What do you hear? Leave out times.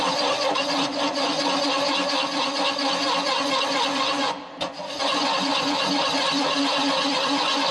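Pillar drill running with a homemade single-point circle cutter scraping a circular groove into clamped sheet metal.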